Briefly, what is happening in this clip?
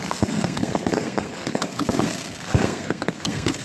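Consumer firework cakes and mortar racks firing a finale barrage at close range: a dense, unbroken stream of launches, bangs and crackle.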